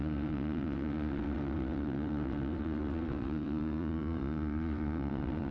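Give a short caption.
Pit bike's single-cylinder four-stroke engine running steadily at cruising speed.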